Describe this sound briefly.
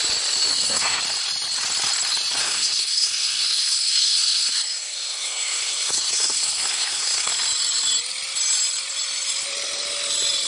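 Electric angle grinder with a cutting disc running and cutting through plastic PVC water pipe.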